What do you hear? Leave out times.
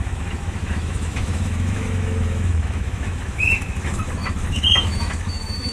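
A vehicle's engine running, heard from inside the moving vehicle: a steady low drone with road noise.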